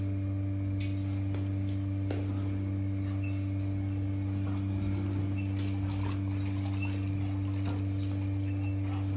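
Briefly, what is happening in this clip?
Steady low hum, the loudest sound throughout, with scattered short scrapes and rustles as a hand tool works caked dirt off a cow's coat.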